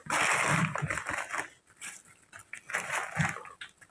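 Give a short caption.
Paper and foil takeaway wrapping crinkling and rustling as a hand opens it and pulls out a puri.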